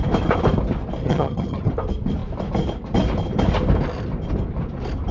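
Irregular rattling, clicking and knocking of a sailboat's rigging and deck fittings as the anchored boat works in the wind and chop, over low wind rumble on the microphone.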